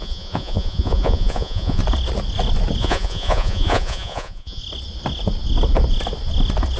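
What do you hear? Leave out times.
Crickets chirping steadily.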